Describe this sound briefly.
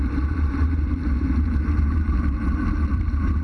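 Wind rushing over the microphone of a camera on a bicycle speeding downhill: steady, loud, deep buffeting.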